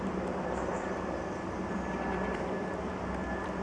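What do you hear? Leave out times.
Helicopter flying overhead: a steady rotor hum with a low throb and a thin high whine, fading slightly.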